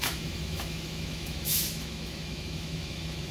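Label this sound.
vinyl film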